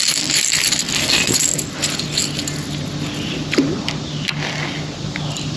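Metallic rattling and jingling for about two seconds, then quieter, with one sharp click about four seconds in, over a faint steady hum.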